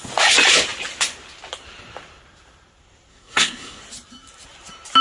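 A heavy cut-crystal piece being handled, with a sharp knock a little past halfway. Near the end it is struck and rings with a clear, held high tone, the ring that marks it as crystal rather than plain glass.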